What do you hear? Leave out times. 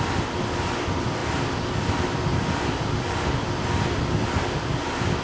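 Wind buffeting an outdoor microphone.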